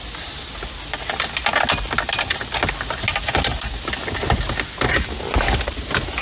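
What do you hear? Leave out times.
Irregular clicks, rattles and rustling from hands working among the plastic trim and wiring of a car's opened centre console.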